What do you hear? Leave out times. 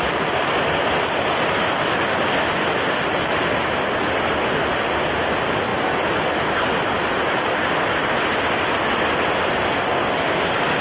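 Stormy sea: wind-driven waves and surf making a dense, steady rush of noise.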